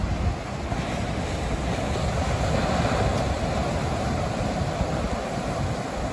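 Small rolling waves breaking and washing up the shore in a steady surf hiss, with wind rumbling on the microphone.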